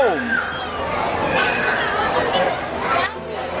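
Crowd of children playing and calling out, with people chattering around them; one voice gives a cry that falls sharply in pitch right at the start.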